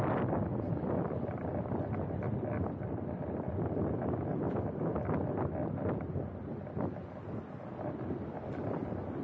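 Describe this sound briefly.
Wind rushing over the microphone of a camera mounted on a moving car.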